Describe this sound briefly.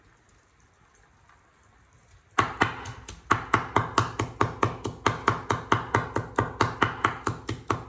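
Steel cleaver mincing garlic into prahok fish paste on a wooden cutting board.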